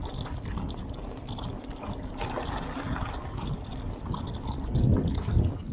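Mountain bike rolling along a forest trail: tyre noise and wind rumbling on the camera's microphone, with a couple of louder bumps about five seconds in.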